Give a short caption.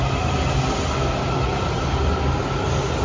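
WMATA 7000-series metro train pulling out of an underground station and accelerating away into the tunnel.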